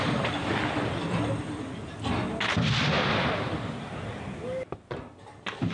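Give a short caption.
Rifle fire on a shooting range.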